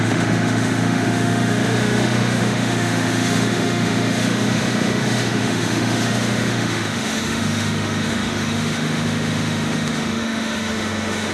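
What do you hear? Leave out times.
Motor launch's engine running steadily, heard from on board over water and wind noise.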